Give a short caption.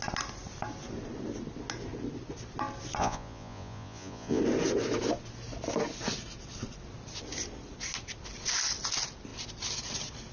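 Hands handling a cardboard presentation box and its paper insert: scattered taps and clicks against the card, scraping as the box is worked open, and stretches of paper rustling as a folded sheet is opened out.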